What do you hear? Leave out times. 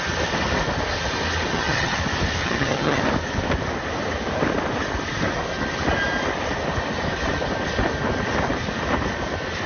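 Diesel engines of a pair of coupled Cat 657G push-pull scrapers running hard under load while self-loading. Constant heavy rumble with rattling and clanking, and a steady high whine over it.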